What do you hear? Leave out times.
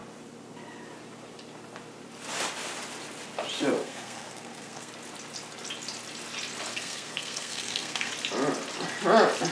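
Flour-dredged food frying in hot grease in a skillet.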